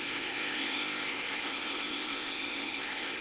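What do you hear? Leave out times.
Electric mixer grinder motor running at full speed, grinding hard dried chickpea dal into flour in a stainless steel jar.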